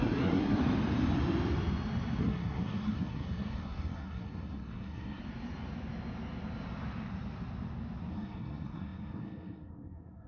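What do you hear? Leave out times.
The twin Williams FJ44 turbofans of a Cessna 525C Citation CJ4 business jet on a takeoff run: a loud jet rumble with a high whine that slides slowly down in pitch.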